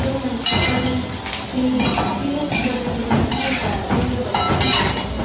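Metal ladle clinking and scraping against a steel kadai of frying pakoras, with several sharp clinks, the loudest about a second in.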